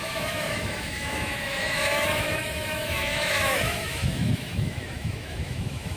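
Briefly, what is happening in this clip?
XinXun Sky Devil micro drone's motors and propellers whining in flight.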